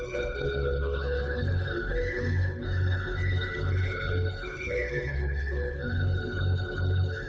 Fläsch, Schweiz - Orgelspiel in der Kirche
Bei einer Gesangsprobe. Der Organist Konrad Weiss improvisiert in einer Pause auf der kleinen Kirchenorgel. Wie so oft drücke ich zu spät auf den Rec Knopf.
Juni 1998